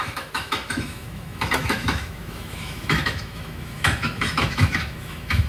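A run of irregular clicks, clatters and knocks, some with a short low thud, heard through a TV's speaker.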